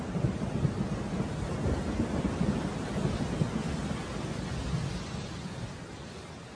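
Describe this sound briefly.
Thunderstorm.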